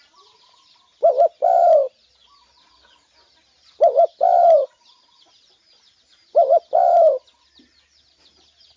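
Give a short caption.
Spotted dove cooing close to the microphone.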